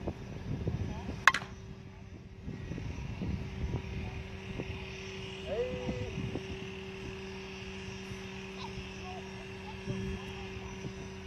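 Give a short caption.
A steady low engine-like drone.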